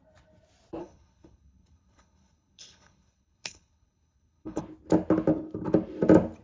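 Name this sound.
scissors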